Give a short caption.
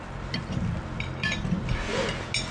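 Cutlery clinking and scraping on plates as people eat, in irregular small taps and clicks over a low steady hum.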